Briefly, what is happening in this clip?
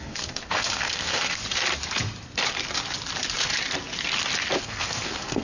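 Paper rustling and crinkling as it is handled in the hands, in irregular crackly bursts.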